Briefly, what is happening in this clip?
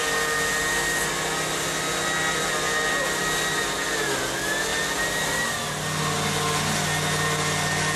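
A machine's motor running with a steady whine.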